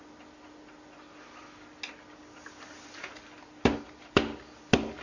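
Three heavy knocks about half a second apart near the end, the silicone loaf mould of soap batter being knocked against the table, with a few faint clicks before them. A steady low hum runs underneath.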